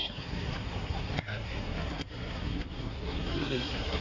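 Busy outdoor background at a crowded night market: a steady low rumble with voices talking nearby and a few sharp knocks.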